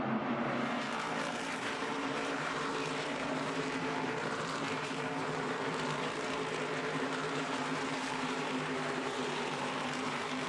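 A field of NASCAR Whelen Modified race cars running at speed around the oval, their V8 engines blending into one steady, dense engine noise, easing slightly near the end.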